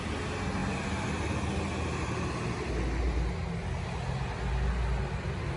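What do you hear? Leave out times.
City transit buses driving past, their engines running loud and low, with the engine pitch rising in steps as a bus pulls away, amid street traffic.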